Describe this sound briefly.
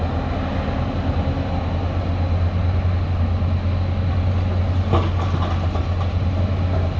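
Hyundai crawler excavator's diesel engine running steadily under working load, a deep even drone, with bursts of clatter as concrete rubble scrapes and knocks in the bucket.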